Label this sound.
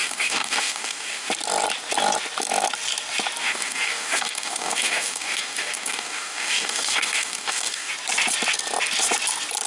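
screwdriver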